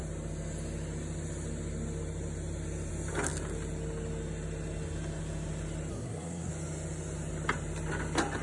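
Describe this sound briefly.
Case 9020B hydraulic excavator's diesel engine running steadily under load, with a higher whine that comes and goes as the boom and bucket work.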